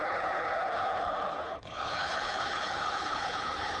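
Air rushing through the bellows of a Sonola SS5 piano accordion with no notes sounding, as when the air-release valve is held open, in two long whooshes with a brief break just under two seconds in.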